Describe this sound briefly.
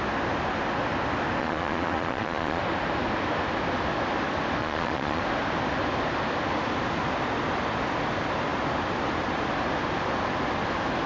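Overflow water pouring down a dam's concrete spillway chutes and crashing into the basin below: a loud, steady rush of white water.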